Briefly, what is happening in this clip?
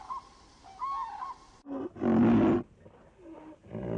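A run of animal calls in three clips.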